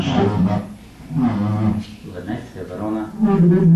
"sny po europu" (dreams of Europe) by sergiy petlyuk
27 August 2009, ~17:00